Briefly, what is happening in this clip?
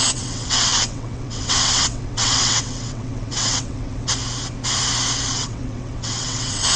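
Chopped pink noise from a phone app, played through the phone's small speaker.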